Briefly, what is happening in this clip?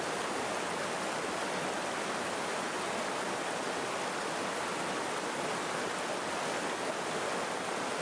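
Small cascade on a mountain stream pouring into a pool: a steady, unbroken rush of water, the stream running high with snowmelt.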